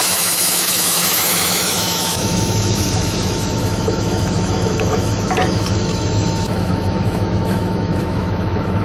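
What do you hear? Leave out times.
Anhydrous ammonia hissing as it vents from the hose valve and coupling, bleeding the line off to unhook the nurse tank.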